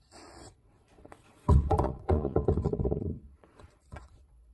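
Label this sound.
spray can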